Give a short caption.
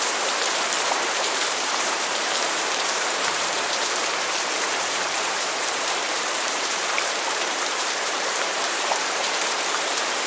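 Steady heavy rainfall: an even hiss of countless drops, with a few distinct drop ticks here and there.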